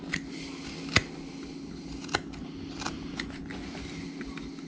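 Carving knife paring chips from a wooden dog figure: a handful of short, sharp snicks at uneven intervals, over a faint steady hum.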